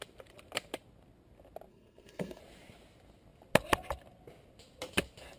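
Airsoft guns firing: sharp single clacks, a few scattered early, then a quick run of three about two-thirds through and two more near the end.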